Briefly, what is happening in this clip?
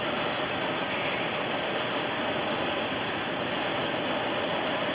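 Toueur, the electric chain-towing tug of the Riqueval canal tunnel, running as it approaches through the tunnel, hauling itself along the chain laid on the canal bed. It gives a steady rumble with a constant hum.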